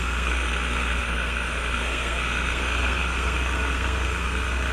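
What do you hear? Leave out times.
Paramotor engine and propeller running at a steady cruise throttle, mixed with steady wind noise on the microphone.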